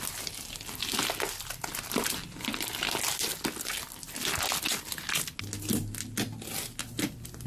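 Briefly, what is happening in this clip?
Slime full of foam beads being stirred, stretched and squished, giving a run of sticky crackling clicks.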